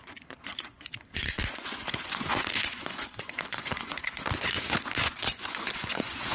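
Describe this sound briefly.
Plastic bubble wrap crinkling and crackling as it is handled around a bottle.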